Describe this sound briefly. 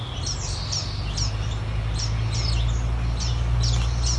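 Small backyard songbirds chirping and calling throughout.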